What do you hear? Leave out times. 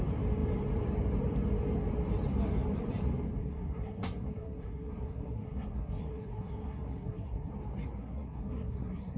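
Cabin noise of a Bombardier Electrostar Class 387 electric multiple unit running at line speed: a steady low rumble of wheels on rail and body vibration.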